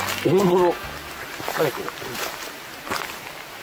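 A short spoken call in the first second, then faint footsteps on a gravel and leaf-litter road.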